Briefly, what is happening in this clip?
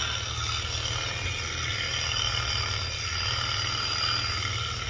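Power sheep-shearing handpiece running steadily with a high whir as it cuts through a sheep's fleece.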